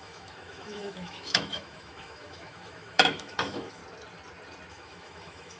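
Metal ladle knocking against a steel cooking pot: three sharp clinks about one and a half, three and three and a half seconds in, the middle one the loudest, over a faint steady hiss.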